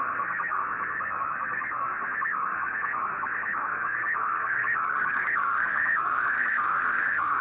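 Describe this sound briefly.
Shortwave digital-mode picture transmission received over a communications receiver: a steady tone and a brief warble.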